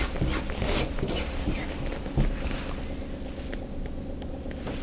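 Hand smoothing a printed fabric piece flat on lining fabric: repeated rustling swishes of cloth rubbed against cloth, with a soft knock about two and a half seconds in.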